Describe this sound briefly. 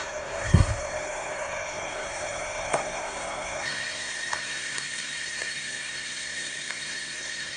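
Stainless steel pipe fittings and tools clinking and knocking now and then as they are handled on a steel bench, over a steady hiss with a faint steady tone.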